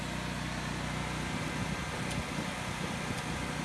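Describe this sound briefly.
Engine of a Miller Bobcat 250 welder/generator running steadily while supplying AC welding current, getting gradually louder.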